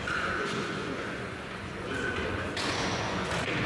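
Futsal ball being kicked and bouncing on a wooden sports-hall floor, sharp thuds echoing in the large hall, the loudest a little before three seconds in.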